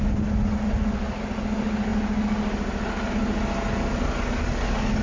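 Mercedes-Benz Arocs 2648's straight-six diesel engine idling with a steady low hum.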